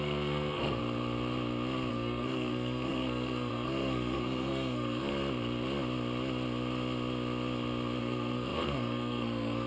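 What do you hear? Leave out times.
Sport quad's single-cylinder four-stroke engine, heard from on board, working hard across and up sand dunes. The revs rise and fall continuously and drop sharply several times as the throttle is lifted or a gear is changed.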